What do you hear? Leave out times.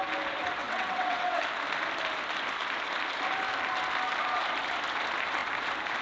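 Audience applauding steadily.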